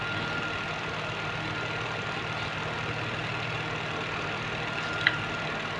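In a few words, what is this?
hum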